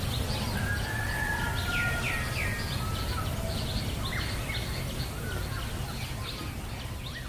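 Birds chirping and calling: many short, quick chirps with a few longer whistled notes, over a steady low rumble of background noise. The sound fades out near the end.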